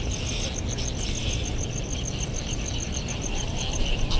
United States Minor Outlying Islands - Bonin petrel soundscape ...
Bonin petrel soundscape ... Sand Island ... Midway Atoll ... bird calls ... bonin petrels ... laysan albatross ... white tern ... black noddy ... open lavaliers on mini tripod ... back ground noise ...